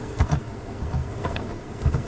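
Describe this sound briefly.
Computer keyboard being typed on.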